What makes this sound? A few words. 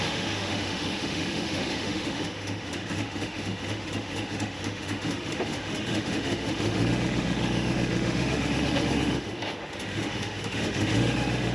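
car engine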